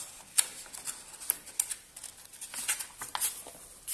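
Pages of a large hardcover book being turned by hand and smoothed flat: faint paper rustles and several short, soft clicks spread through.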